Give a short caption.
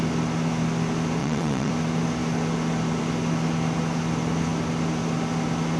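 Steady low hum with a faint even hiss under it, unchanging throughout: the room's background noise, of the kind a fan, air conditioner or sound system gives.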